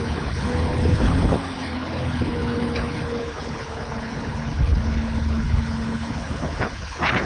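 Diesel engine of a farm loader tractor running steadily at idle, a low hum with wind buffeting the microphone. A few sharp knocks near the end.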